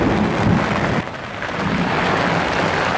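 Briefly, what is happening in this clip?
Heavy downpour with thunder.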